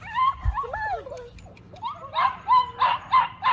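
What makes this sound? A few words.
dog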